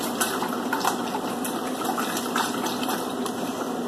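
Steaks being mixed by hand in a marinade of beer, barbecue sauce and seasoning inside a stainless steel stockpot: irregular wet sloshing of the liquid.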